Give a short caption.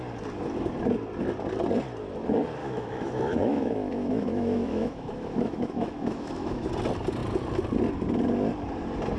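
Dirt bike engine revving up and dropping back again and again as the rider works the throttle and gears along a trail.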